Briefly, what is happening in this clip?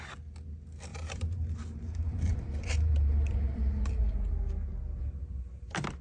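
Small sharp clicks and taps of a plastic spudger prying at flex-cable connectors and the metal frame of an opened iPad, many of them scattered irregularly.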